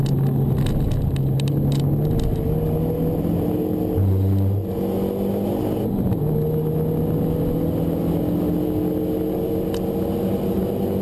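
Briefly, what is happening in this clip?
Renault Mégane RS 250's turbocharged 2.0-litre four-cylinder engine heard from inside the cabin, pulling hard, its note shifting with gear changes a few times.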